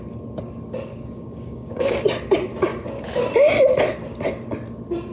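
A girl laughing in short bursts, starting about two seconds in and loudest just before four seconds.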